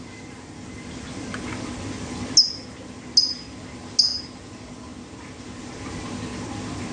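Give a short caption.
Male Fischer's lovebird giving sharp, high single calls.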